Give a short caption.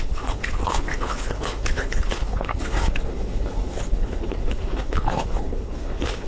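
Close-miked crunching and chewing of powdery shaved ice with passion fruit pulp: many irregular sharp crunches, one after another. A metal spoon scoops ice from a metal bowl between mouthfuls.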